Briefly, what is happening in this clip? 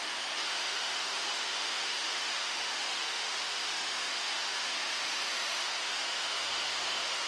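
Steady rushing air noise on the flight deck of a Boeing 737-800 in flight, even and unchanging.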